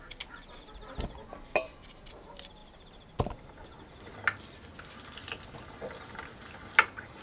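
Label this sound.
knocks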